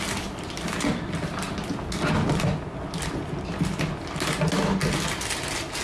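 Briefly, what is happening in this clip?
Plastic bag crinkling and rustling as it is unwrapped from a power cord, with irregular clicks and knocks.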